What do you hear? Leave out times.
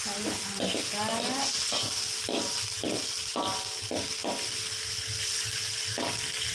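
Oil sizzling in a metal wok as shallots, soup celery and spring onion are stir-fried, with a metal spoon scraping and knocking against the pan.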